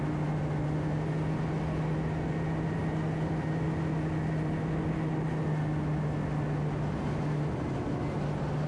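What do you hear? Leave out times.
Self-propelled forage harvester and tractor running steadily under load while chopping corn silage: a constant low engine hum over a dense mechanical rush.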